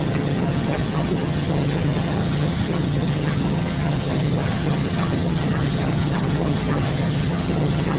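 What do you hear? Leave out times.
Footplate sound of Southern Railway S15 class steam locomotive 847 on the move: a steady rumble with wheels clicking over the rail joints.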